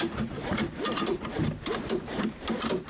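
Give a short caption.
A pair of 17 mm spanners working a bolt and nut loose on a steel frame.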